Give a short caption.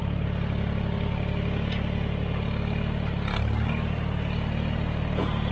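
John Deere 1020 tractor engine running steadily under load while its front-end loader bucket pushes through brush.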